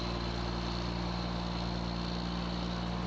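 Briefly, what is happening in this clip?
Large John Deere four-wheel-drive tractor's diesel engine running steadily with a high whine.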